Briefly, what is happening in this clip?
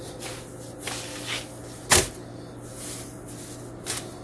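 Hands pressing and smoothing pizza dough out on a perforated metal pizza pan, faint soft rubbing and rustling.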